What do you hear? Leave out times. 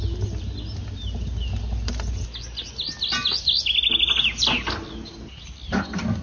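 Small birds chirping.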